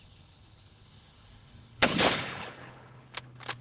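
A single rifle shot from a 1903 Springfield in .30-06, a sharp crack about two seconds in with a short echoing tail, followed a second or so later by two sharp metallic clicks.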